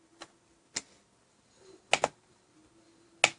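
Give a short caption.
A series of about eight short, sharp clicks from a laptop being operated by hand, some coming in quick pairs.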